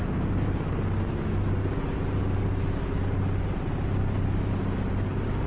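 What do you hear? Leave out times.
Steady drone of a propeller aeroplane's engine, with a strong low hum and an even hiss over it.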